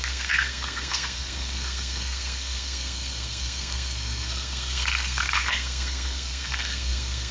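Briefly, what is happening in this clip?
Diced vegetables sizzling gently in a cast iron skillet: a steady, quiet hiss, with several short crisp clicks and snaps now and then.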